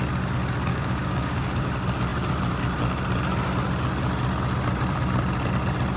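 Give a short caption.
1954 Oliver Super 55 tractor's four-cylinder engine running steadily as the tractor drives along.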